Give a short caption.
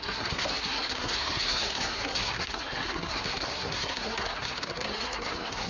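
Wind buffeting the microphone over the wheels of a kite buggy rolling across a shingle beach.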